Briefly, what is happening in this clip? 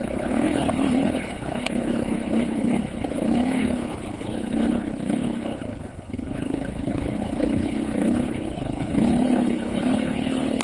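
Dirt bike engine revving up and down unevenly as it climbs a steep, rocky single-track trail, with knocks and clatter from the rocks.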